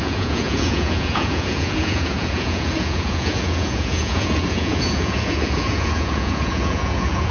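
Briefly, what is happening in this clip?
Freight cars of a Norfolk Southern mixed freight train (tank cars, boxcars and covered hoppers) rolling steadily past, the sound of steel wheels on the rails.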